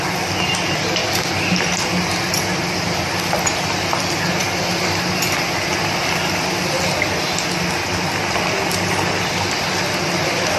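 Whole unpeeled bananas frying in hot oil in a kadai: a steady sizzle with scattered small pops and crackles.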